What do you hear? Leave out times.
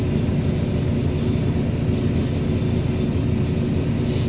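City bus driving along, heard from inside the passenger cabin: steady engine and road noise with a faint constant hum.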